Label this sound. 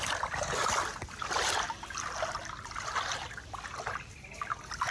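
water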